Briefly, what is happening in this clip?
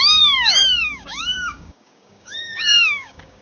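Kitten meowing: short, high meows that rise and fall in pitch, coming in quick runs of several at a time with brief pauses between.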